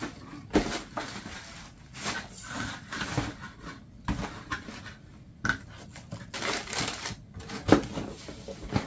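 Shoe packaging being handled as a pair of shoes is taken out: irregular rustling and crinkling with scattered knocks, the sharpest knock near the end.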